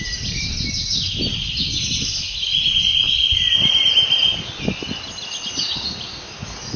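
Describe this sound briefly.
Woodland birdsong.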